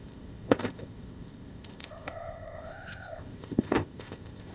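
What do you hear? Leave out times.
Small metal drill-gearbox parts, planetary gears and loose steel balls, clicking and clinking as a hand picks them out of a plastic tub of gasoline.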